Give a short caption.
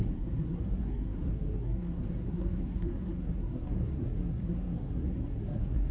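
Airbus A320 cabin noise while taxiing: a steady low rumble from the jet engines at low power and the wheels rolling over the taxiway.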